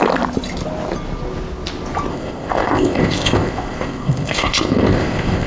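Wine tasters slurping a white Sauvignon Blanc–Sémillon, drawing air through the wine in the mouth to aerate it: a few short wet slurps, a couple of seconds apart.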